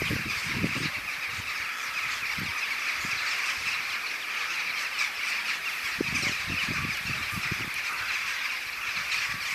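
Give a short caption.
A huge winter flock of rooks gathering to roost at dusk, thousands of birds cawing at once into a continuous dense din.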